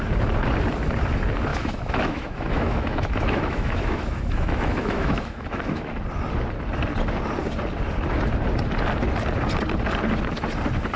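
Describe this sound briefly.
Mountain bike descending a rough trail: tyres rumbling over stones and roots, with frequent knocks and rattles from the bike.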